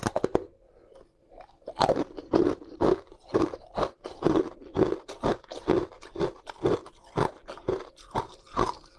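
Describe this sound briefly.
Crunching and chewing of frozen blue ice shapes dusted in powder.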